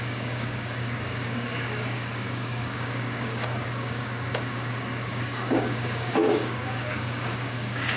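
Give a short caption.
Steady low electrical or fan hum in a small room, with faint background voices and a few short sharp clicks.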